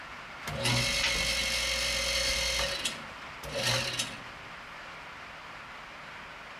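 Electric motor of a powered lift's hydraulic pump running in a steady hum for about two seconds, then again in a short burst a moment later, raising the load that will not yet go high enough for the cradle mount.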